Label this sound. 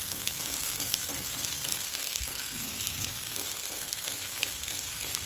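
sizzling steak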